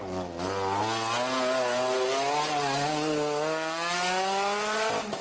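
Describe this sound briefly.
Volkswagen Golf Mk3 rally car engine revving hard.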